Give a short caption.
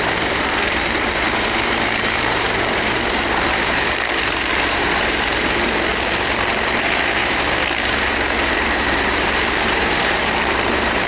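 A fire brigade helicopter running on the ground before liftoff: steady turbine engine and rotor noise, with a faint steady high whine over it.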